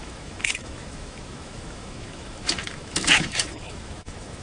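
Pine marten moving and feeding on a wooden feeder table: a couple of small clicks, then a short burst of clattering and scrabbling about three seconds in. A brief dropout near the end gives way to a louder steady hiss.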